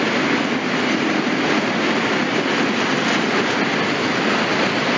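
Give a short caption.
A freight train of empty double-deck car-transporter wagons rolling past, making a steady rolling and rattling noise of wheels on the rails that does not let up.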